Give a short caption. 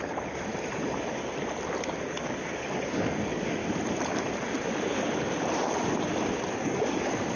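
Small sea waves lapping and washing at the water's edge, a steady splashing wash of water.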